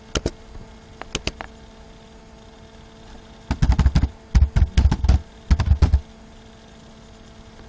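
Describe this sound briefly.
Computer keyboard typing in short bursts of rapid keystrokes, with single clicks in the pauses between bursts, over a faint steady hum.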